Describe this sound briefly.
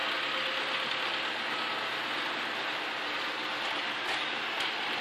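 MTZ-82 tractor's four-cylinder diesel engine running steadily while it works the front loader, with a few sharp knocks from the loader along the way.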